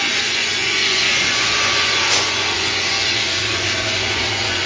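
Rice-husk furnace running with its fire building: a steady drone of a low hum under an even hiss, with a brief tick about two seconds in.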